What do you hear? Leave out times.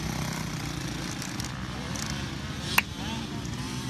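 Motocross dirt bike engines running on the track.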